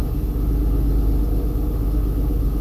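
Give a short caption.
Steady low hum of the climate-control blower running in the cabin of a 2006 Lexus RX400h hybrid, with no gurgling or clicking from under the dash: in these face and bi-level airflow modes the fault noise, suspected to be a failing air-mix or mode-door servo motor, is absent.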